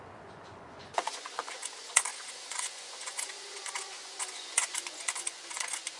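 Metal spanner working a dashboard bolt: a run of irregular sharp clicks and taps starting about a second in, after a low steady hum.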